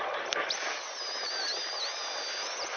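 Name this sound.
rotary tool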